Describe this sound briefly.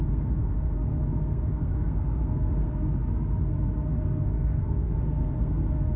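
Airbus A220's Pratt & Whitney PW1500G geared turbofan engines at climb power, heard inside the cabin: a steady, loud, deep drone with two unchanging tones held above it.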